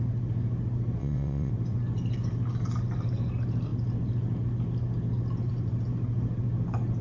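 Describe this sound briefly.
Warm water poured from a glass flask into glass bottles, a light trickle with a few drips and small glass clinks.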